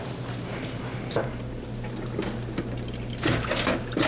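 Bacon sizzling in a frying pan over a steady low hum, then near the end a sharp metallic clatter as a pop-up toaster's lever is pushed down and springs straight back up, because the toaster is unplugged.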